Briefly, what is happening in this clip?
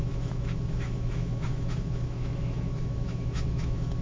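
Flat watercolor brush stroking and scrubbing wet paint across cold-pressed watercolor paper.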